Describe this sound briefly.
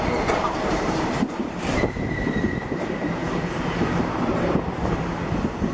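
Taiwan Railway electric multiple-unit commuter train running along the platform, with steady wheel and track rumble and clatter.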